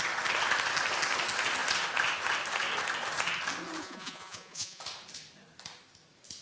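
A small seated audience applauding, dying away about four and a half seconds in to a few scattered claps.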